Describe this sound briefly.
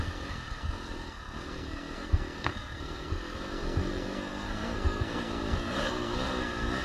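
Dirt bike engine revving up and down as the bike is ridden hard over a rough, leaf-covered woods trail, with dense low knocks and buffeting from bumps and wind on the onboard camera's microphone.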